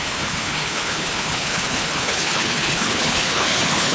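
Rushing water of a roadside mountain stream: a steady hiss that grows gradually louder.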